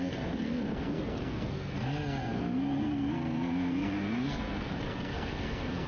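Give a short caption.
Husqvarna enduro motorcycle engine revving hard, its pitch climbing and dropping again and again as the rider works the throttle and shifts gears on a trail, over a steady rush of wind and riding noise.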